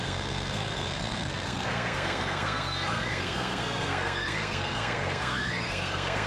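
Arrma Typhon 3S RC buggy's brushless motor whining under throttle. Its pitch rises four times as the car accelerates, and after the first rise it holds high for about two seconds.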